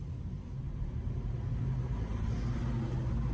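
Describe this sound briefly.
Road and engine noise of a car heard from inside as it pulls away from a stop.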